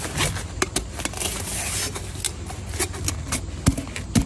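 Round copper downspout elbows handled in gloved hands: scattered light metal taps and scrapes, then two sharp knocks a half second apart, about a second before the end, as one elbow is fitted onto another piece.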